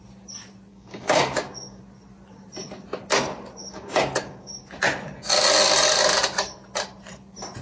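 Several sharp knocks about a second apart over a faint steady hum, then a rushing, scraping noise lasting about a second just past the middle.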